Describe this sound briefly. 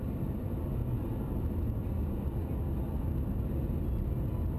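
Steady road and engine noise of a moving car, heard inside the cabin through a dash cam's microphone.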